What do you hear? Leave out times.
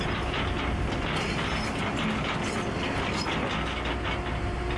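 Cat 314E hydraulic excavator at work on rocky ground: its diesel engine runs steadily with a whine from the hydraulics. Frequent clanks and rattles come from the steel tracks and from rock under the bucket.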